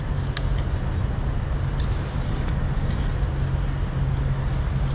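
A steady low rumble, with a few faint clicks about half a second and two seconds in.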